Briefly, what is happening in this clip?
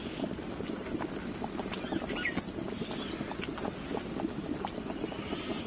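Crickets chirping in a steady high drone, over a low, steady bubbling from a large pot of curry simmering over a wood fire.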